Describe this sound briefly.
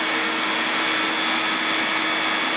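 Caterpillar 330C L excavator's diesel engine and hydraulics running steadily with a constant whine while its grapple works on a concrete bridge, with a few faint knocks from the concrete.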